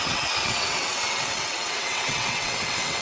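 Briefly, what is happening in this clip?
Benchtop table saw running.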